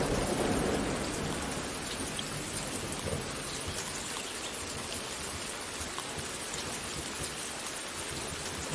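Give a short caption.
Steady heavy rain pouring.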